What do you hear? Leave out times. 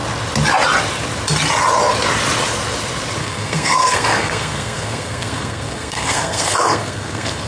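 Chicken and vegetables frying in a pan with a steady sizzle, stirred with a slotted spatula that scrapes against the pan in about a dozen irregular strokes.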